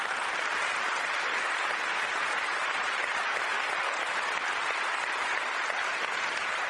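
Audience applauding steadily, beginning to fade near the end.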